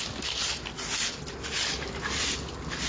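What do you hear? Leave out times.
Straw broom sweeping dry mango leaves across a concrete floor.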